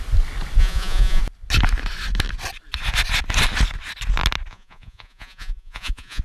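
Close rustling and scraping handling noise from the person filming, a dense run of rough scrapes starting abruptly about one and a half seconds in and thinning to scattered clicks near the end, after a low rumble of wind on the microphone.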